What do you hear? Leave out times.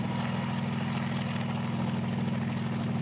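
Kamov Ka-26 coaxial helicopter running: its two Vedeneyev M14V-26 nine-cylinder radial engines and its rotors make a steady, deep, many-layered drone. The sound shifts sharply a few times, first as the helicopter flies low past.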